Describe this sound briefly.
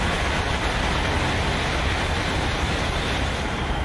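High-speed train running, a steady rushing noise.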